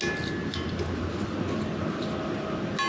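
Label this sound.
caliper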